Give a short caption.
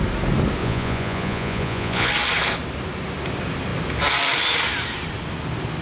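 Bosch BSH180 18 V cordless compact band saw running, its blade cutting through a 40x40 mm hollow steel tube with 2 mm walls.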